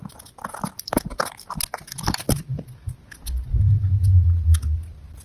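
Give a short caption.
Pencil scratching on paper in rapid, dense strokes while a portrait is sketched.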